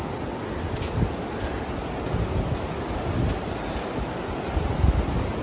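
Wind buffeting the microphone in gusts, with ocean surf washing behind it; the strongest gust comes about four and a half seconds in.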